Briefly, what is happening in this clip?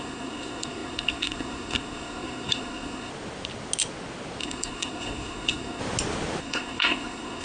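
Scattered sharp clicks and taps of small metal parts being handled and fitted together while assembling an all-metal radial engine model kit, including pliers gripping a small brass fitting on an aluminium cover plate.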